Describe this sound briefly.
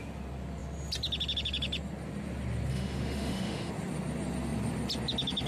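White-breasted babbler (Stachyris grammiceps) calling in short rapid trills of sharp, high notes.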